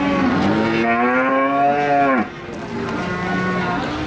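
Cattle mooing: a long, loud moo that rises and then falls in pitch and breaks off about two and a half seconds in, followed by a fainter, steadier lowing.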